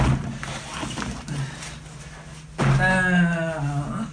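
A dull thud of a stack of paper magazines being put down, then about three seconds in a louder knock followed by a short drawn-out tone lasting about a second.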